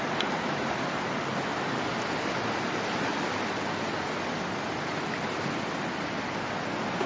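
Steady, even wash of sea surf on a sandy beach.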